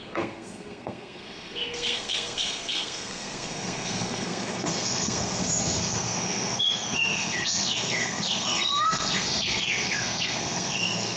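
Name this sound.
birds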